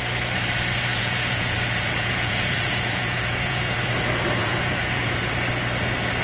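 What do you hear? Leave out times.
Engine-powered abrasive tool grinding steel rail, a steady continuous grind with no breaks, over a steady low engine hum.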